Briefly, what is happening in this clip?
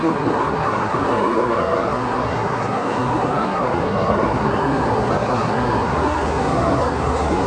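Steady din of road traffic mixed with the diesel machinery of an earthworks site, excavators working beside a dump truck, with no single sound standing out.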